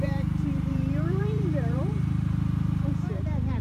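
Steady low engine drone from the running generator that powers the water transfer pump, easing briefly near the end, with high wavering whines over it.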